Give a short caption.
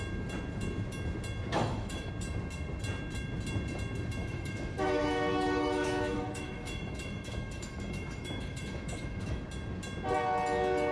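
Federal Signal mechanical railroad crossing bell ringing with fast, steady strokes, while a locomotive horn sounds the grade-crossing signal of two long blasts, a short one and a final long one. The horn blasts are the loudest sounds.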